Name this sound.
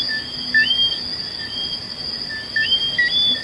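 rooster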